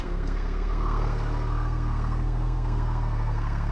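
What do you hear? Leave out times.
New Holland TT4.65 tractor engine running steadily under load, pulling a mounted plough through the soil at about 1500–1600 rpm, heard from inside the cab.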